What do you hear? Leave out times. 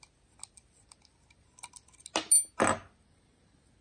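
Small metal-on-metal clicks and taps as a precision screwdriver is set to the pivot screw of a Spyderco Paramilitary 2 folding knife and the knife's parts are handled.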